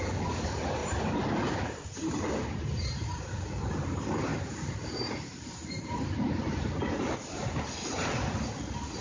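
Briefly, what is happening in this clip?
Freight train of autorack cars rolling past close by: a steady rumble of wheels on rail, with a high-pitched wheel squeal coming and going over it.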